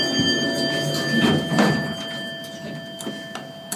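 A Westinghouse hydraulic elevator's bell, the 'dinner bell', ringing out and fading after a single stroke, while the elevator door slides closed. A few light clicks near the end as the door-close button is pressed.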